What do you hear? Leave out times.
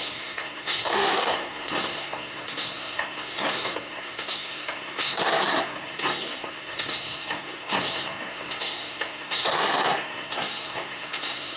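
Climbing robot running on a wall: a steady air hiss with a faint high whine throughout.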